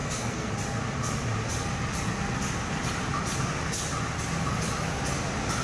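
CC 201 diesel-electric locomotive's GE V8 diesel engine running steadily as the locomotive rolls slowly into the station, with short sharp high ticks about three times a second over the rumble.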